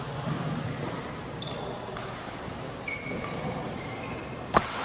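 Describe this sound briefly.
Badminton rally: sharp racket strikes on the shuttlecock.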